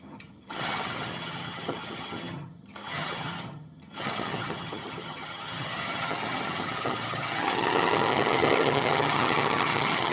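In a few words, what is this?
sewing machine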